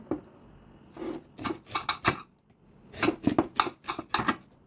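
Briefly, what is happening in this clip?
Crisp crunching and cracking of a watermelon and its rinds being cut and broken apart, in quick irregular strokes with a couple of short pauses.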